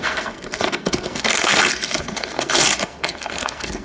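Clear plastic blister package crinkling and crackling as it is pried open and pulled off its cardboard backing, in irregular bursts, loudest about one and a half seconds in.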